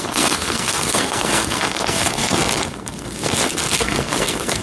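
Thin plastic wrapping crinkling and rustling as it is pulled open by hand, with a brief lull about three seconds in.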